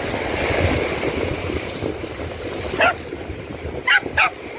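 Surf washing in steadily over shallow water. Short high-pitched calls cut through it: one about two and a half seconds in and four more in quick succession near the end.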